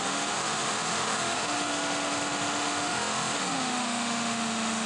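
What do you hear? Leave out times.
Lifted mud-bog trucks' engines running at high revs through hood-mounted exhaust stacks as they churn through deep mud.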